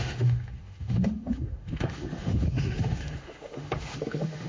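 Plunger worked up and down in a water-filled drain gully, several strokes surging water through a gully trap blocked with kitchen grease. The blockage clears and the water drains away.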